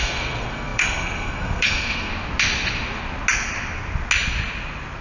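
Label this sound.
tongue click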